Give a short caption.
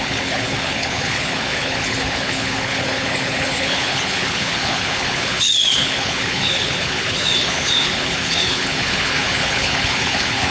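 Woodland ambience of wild birds: scattered short, faint chirps over steady background noise.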